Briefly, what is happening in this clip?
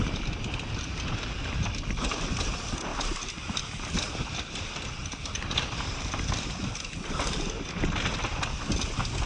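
Mountain bike descending a dry dirt trail at speed: tyres rolling over dirt and stones.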